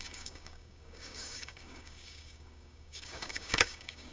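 Paper and cardstock pieces rustling and sliding as they are handled, in short bursts, with a sharper tap or click a little under four seconds in.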